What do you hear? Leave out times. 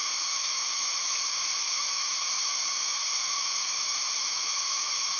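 Steady, high-pitched forest insect chorus, an even hiss that does not change throughout.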